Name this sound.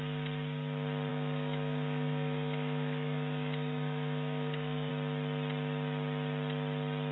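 electrical hum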